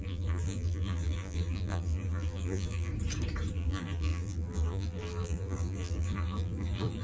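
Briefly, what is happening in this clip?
Hands handling a lithium-ion battery pack and its BMS board and wires: scattered faint clicks and taps.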